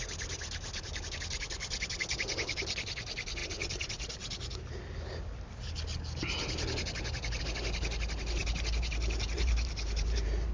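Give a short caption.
Hand drill fire by friction: a cattail and cottonwood-root drill set, the spindle spun fast between the palms in a fresh notch of the hearth board. It makes a steady dry rubbing with a fine, rapid grain.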